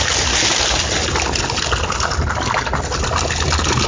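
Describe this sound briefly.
Dry cattail reeds rustling and crackling in several short bursts.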